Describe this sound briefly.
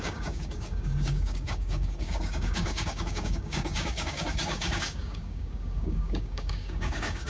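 Paintbrush scrubbing oil paint onto a canvas panel: a faint scratching of quick, repeated strokes.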